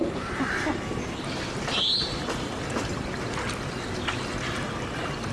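A bird calling: one short, high, rising call about one and a half seconds in, with a fainter call near the start and a few faint taps later.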